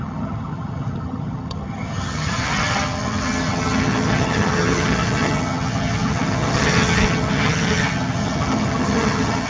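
A motor engine running, growing louder from about one and a half seconds in and then swelling and easing in waves.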